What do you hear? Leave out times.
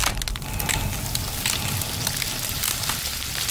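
Dry penne pasta charring in a flame.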